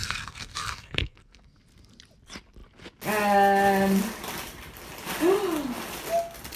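Plastic snack wrappers crinkling and rustling as a hand rummages through a box of packets, with a few clicks. Partway through, a voice gives a held hum and later a short rising-and-falling vocal sound.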